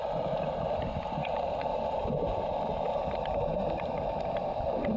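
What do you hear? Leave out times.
Muffled underwater sound from a submerged GoPro Hero 7: a steady watery hiss with low rumbling surges as water moves around the camera, loudest a few times, and scattered faint clicks.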